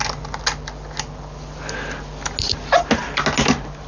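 Small, sharp clicks and taps from handling an oscilloscope lead and a 20:1 BNC attenuator as it is plugged onto a PicoScope's input. A few clicks are spread over the first second, and a quicker run of sharper clicks comes near the end.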